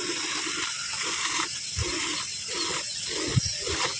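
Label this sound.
milking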